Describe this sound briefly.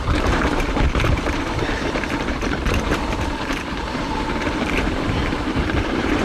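Mountain bike rolling along a dirt trail at speed: a steady rush of wind and tyre noise, with frequent rattles and knocks from the bike over bumps.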